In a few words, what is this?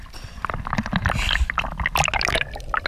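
water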